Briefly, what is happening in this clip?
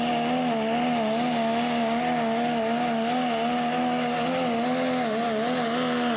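Turbocharged diesel pulling truck's engine under full load as it pulls the sled.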